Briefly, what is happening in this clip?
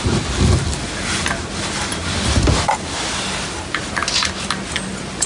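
Kitchen handling sounds, with a knife and chopsticks lightly clicking and tapping against a stainless steel bowl on a plastic cutting board.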